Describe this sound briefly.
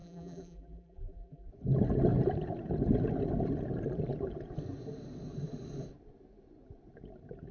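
Scuba regulator exhaust bubbles.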